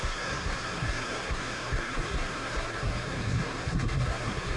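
Wind buffeting the microphone in irregular low rumbles, over the wash of surf breaking on the beach.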